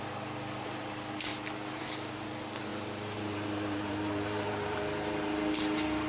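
A steady low mechanical hum with a few faint level tones in it, broken by a sharp click about one and a half seconds in and two more near the end.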